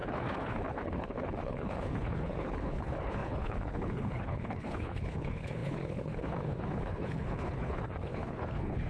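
Wind rushing over the microphone with a motorcycle engine running steadily underneath, as when riding along a dirt farm track.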